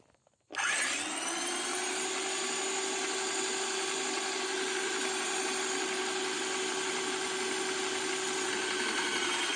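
InoKraft MaXpray M1 airless paint sprayer's electric pump switching on about a second in and running with a loud, steady hum, the gun triggered into a waste pail to prime it. Its pitch sags slightly just before it cuts off near the end.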